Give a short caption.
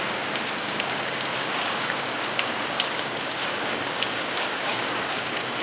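Steady rain falling around and onto a metal carport roof, heard from underneath, with a constant hiss and many small, sharp drop ticks.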